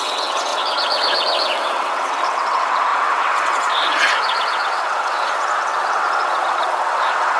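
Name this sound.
animal calls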